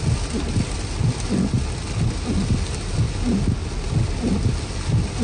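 Heavy rain heard from inside a moving car: a steady hiss of rain, with irregular low thuds several times a second.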